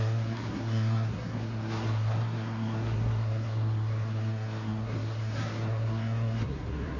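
A boat engine runs at a steady low hum, with wind on the microphone and rushing water around the hull. Near the end the engine note changes to a slightly higher pitch.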